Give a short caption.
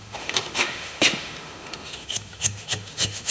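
Metal pick scraping and scratching inside a John Deere 8335R's Vari-Cool fan drive hub, cleaning it out; faint, irregular short scrapes with a dentist-like sound.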